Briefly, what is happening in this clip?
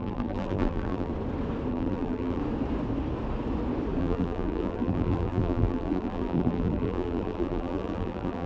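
Steady rumble of riding along the trail: wind buffeting the microphone and tyres rolling on the trail surface.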